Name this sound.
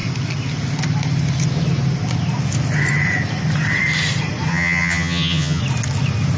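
crow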